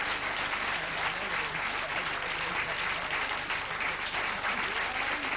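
A live audience applauding steadily with dense clapping.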